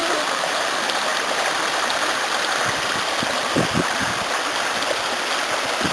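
Shallow mountain stream running over stones, a steady rushing hiss of water, with a few low thumps about two and a half to three and a half seconds in.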